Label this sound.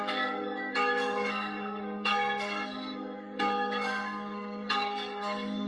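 church bell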